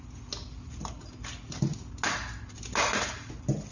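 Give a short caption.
Fresh pressed powder blocks crushed by hand, giving irregular sharp crunches and crumbles, some in quick clusters with short lulls between.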